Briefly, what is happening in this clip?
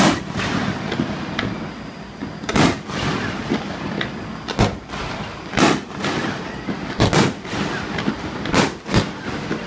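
Aerial fireworks display.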